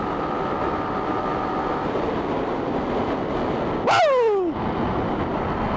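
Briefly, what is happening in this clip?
Yamaha Sniper 150's single-cylinder four-stroke engine running under way, with road and wind noise.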